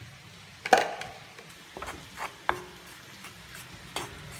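A wooden spatula stirring dry coriander and chilli powder as it dry-roasts in a cast-iron pan: a few scattered scrapes and taps against the pan, the loudest about a second in.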